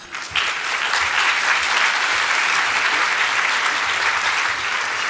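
Audience applauding, starting just after the opening and easing off slightly near the end.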